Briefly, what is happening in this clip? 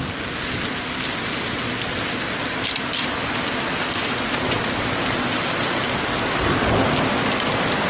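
Steady hiss of falling rain.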